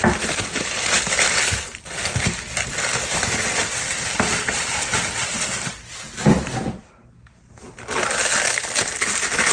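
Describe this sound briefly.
Clear plastic bubble wrap crinkling and rustling as it is handled and pulled off a clear acrylic letter holder, with a few sharp clicks.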